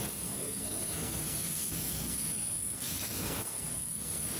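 CNC laser cutter running while cutting MDF: a steady airy hiss of its air assist and fans, with a thin high whine that drops out for a moment about three seconds in.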